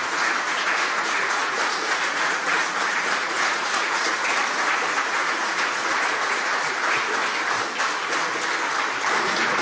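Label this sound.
audience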